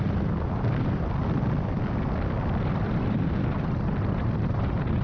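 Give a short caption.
A single-engine light airplane's engine and propeller running steadily while taxiing, heard from inside the cabin.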